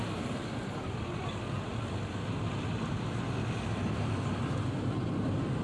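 Steady low rumble of a narrow-gauge passenger coach rolling as the train starts away, heard from inside the coach.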